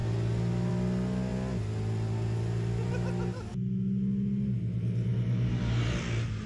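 Honda Pioneer 1000-5 side-by-side's parallel-twin engine accelerating hard, its pitch climbing, dipping once about one and a half seconds in as at a gear change, then climbing again. The sound changes abruptly about halfway. The engine then runs steadily, with a brief rush of tyre and wind noise as the machine passes about five and a half seconds in.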